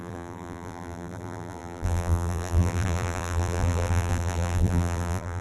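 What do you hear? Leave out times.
Steady outdoor rushing noise.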